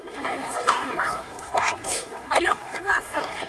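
A group of children talking over one another in short, overlapping bits of chatter, with no clear words.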